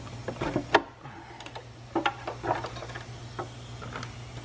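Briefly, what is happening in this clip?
Hands working on the valve cover of a Honda K20A2 engine: irregular clicks, knocks and light metallic clatter of parts being handled, over a steady low hum.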